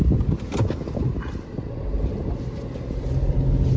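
Small automatic car moving off, heard from inside the cabin: a steady low engine and road rumble that grows louder near the end, with a few light knocks in the first second.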